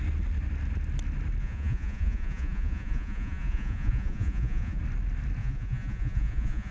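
Loud, steady low rumble of road and wind noise from a vehicle moving in traffic, cutting off abruptly near the end.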